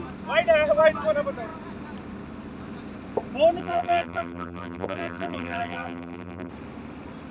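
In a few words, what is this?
voices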